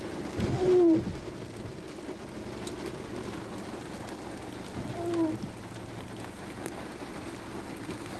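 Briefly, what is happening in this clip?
Car windshield wipers on an intermittent setting.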